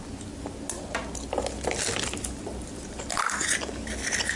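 Close-up biting and chewing of a milk-chocolate surprise-egg shell, with scattered crisp clicks. About three seconds in comes one sharp snap as the yellow plastic toy capsule from inside the egg is pulled open.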